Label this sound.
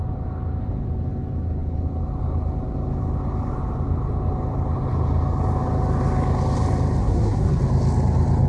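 freight train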